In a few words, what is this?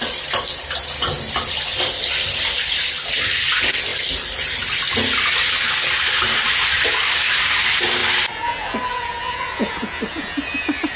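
shower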